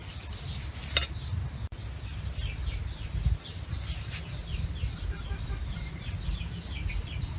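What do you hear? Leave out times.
Small birds chirping over and over, short falling chirps, with a steady low rumble underneath.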